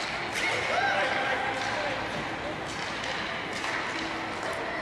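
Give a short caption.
Ice hockey game in an indoor rink: spectators' voices and calls, with scattered clacks of sticks and puck and skate noise on the ice, echoing in the arena.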